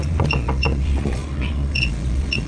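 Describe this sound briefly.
Several short, high-pitched ticks at irregular intervals as the frequency control of a function generator is turned, over a steady low hum.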